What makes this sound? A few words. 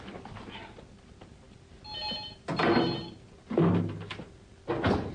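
telephone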